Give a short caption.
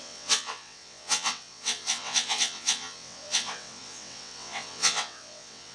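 Arcade push-button microswitches on a home-built wooden controller clicking as buttons are pressed and released with one finger: about twenty sharp clicks at an uneven pace, mostly in quick pairs.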